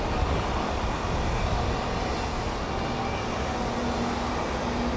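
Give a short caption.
Steady city street traffic noise from passing vehicles.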